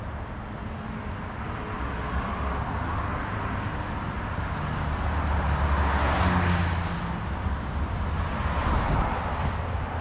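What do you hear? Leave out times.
Outdoor road-traffic noise, with several vehicles swelling past and fading away.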